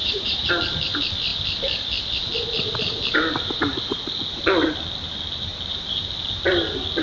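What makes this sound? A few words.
insects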